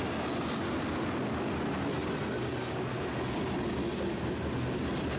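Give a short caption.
Freight cars of a mixed manifest train rolling past at close range: a steady loud rumble of steel wheels on the rails, with repeated clickety-clack from the wheelsets.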